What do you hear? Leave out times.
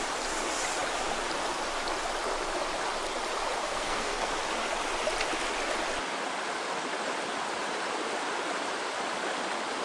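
Running water of a small freestone trout stream, a steady rushing hiss.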